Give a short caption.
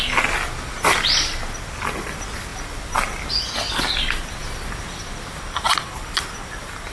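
Birds calling.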